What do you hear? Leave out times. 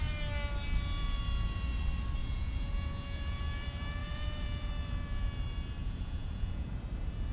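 Small electric radio-controlled model aircraft flying overhead.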